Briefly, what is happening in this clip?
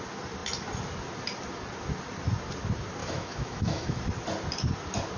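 Metal spoons clinking and scraping on plates as rice is scooped up, in scattered irregular clicks, with soft low knocks, over a steady background hum.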